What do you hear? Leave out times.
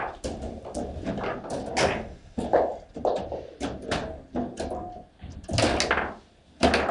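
Table football being played: sharp knocks as the ball is struck by the plastic men and rods bang against the table, coming at irregular intervals with a few louder slams among them.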